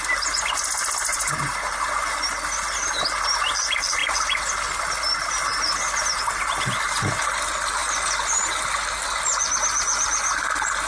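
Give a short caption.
Birds chirping and trilling over a steady insect chirring, like a nature-ambience backing track.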